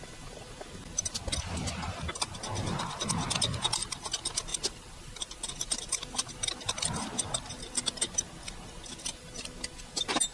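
Irregular sharp clicks and clinks of hand tools and metal engine parts being handled during an engine teardown, scattered unevenly with a few louder ones near the end.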